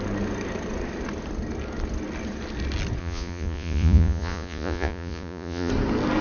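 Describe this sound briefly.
Engwe Engine Pro electric bike riding on pavement, with wind rushing over the microphone.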